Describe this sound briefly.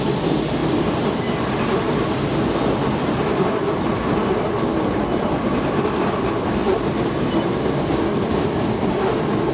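Electric multiple-unit passenger train running over pointwork, its wheels clattering over the rail joints.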